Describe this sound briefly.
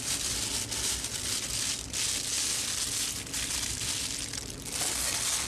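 Clear plastic parts bags crinkling and rustling in the hands, with cardboard and foam packing rubbing and scraping as parts are fitted into a box. It comes in irregular bursts with short lulls.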